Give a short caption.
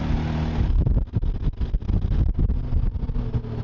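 Gravely Atlas side-by-side utility vehicle's engine running steadily as it drives along.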